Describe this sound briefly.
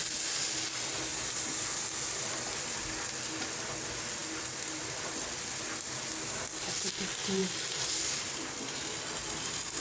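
Frying sizzle from a hot non-stick pan of almond-crusted cod fillets and loose crust crumbs, swelling several times, with a spatula scraping and clicking against the pan now and then.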